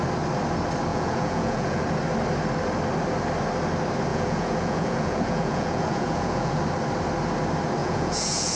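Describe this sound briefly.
Class 158 diesel multiple unit idling at the platform with a steady rumble.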